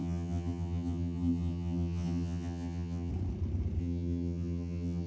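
Steady, loud low rumble of engines in a sprint car pit area: 410 sprint cars and the ATVs that push them running together.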